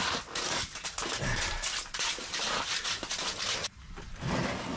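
Handling noise: a run of rustles, clicks and knocks as fishing gear and a plastic tackle box are handled, breaking off suddenly about four seconds in.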